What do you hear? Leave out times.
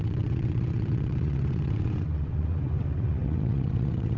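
Harley-Davidson Iron 883's air-cooled 883 cc V-twin running through a full Vance & Hines Shortshots exhaust while riding, its note rising and falling with the throttle.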